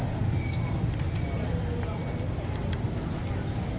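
Busy eatery background: a steady low rumble under indistinct chatter, with a few light clicks.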